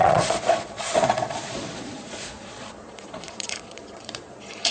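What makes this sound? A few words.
oven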